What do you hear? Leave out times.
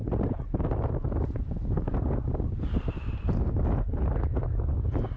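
Strong wind buffeting the microphone: a loud, fluttering low rumble that gusts and wavers, with the wash of sea surf underneath.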